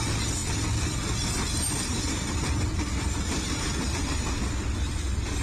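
Several Union Pacific diesel locomotives passing close by under power: a steady low engine rumble with the noise of wheels on rail.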